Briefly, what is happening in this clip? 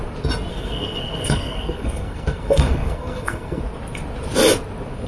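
A person eating rice and fish curry with her hand: close chewing and mouth sounds, with many small clicks as fingers work the rice on the plate.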